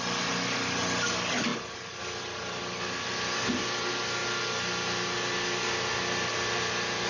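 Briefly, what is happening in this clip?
Butler tyre changer running with a steady motor hum at several fixed pitches while a tyre is worked onto an alloy wheel. Several sharp knocks and snaps come from the tyre bead and tools against the rim.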